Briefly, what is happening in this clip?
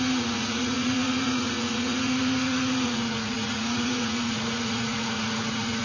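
Countertop electric blender running steadily, whipping eggs with sugar into a cake batter: a steady motor hum whose pitch dips slightly a couple of times.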